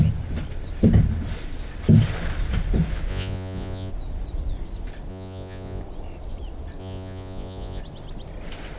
Otterburn Artillery Range - armored field post
Birds and single blast at checkpoint near gated road at Cocklaw Green.
15 June 2010, ~14:00